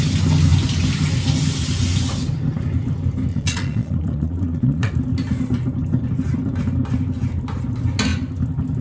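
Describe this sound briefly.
Yellow pea chole simmering in an iron kadhai on a gas stove: a few sharp pops of bursting bubbles over a steady low rumble.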